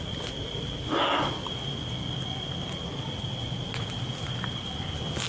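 A single short rushing noise about half a second in, unexplained and marked as a 'strange noise', over a steady high-pitched whine and a low hum; a faint click follows near the end.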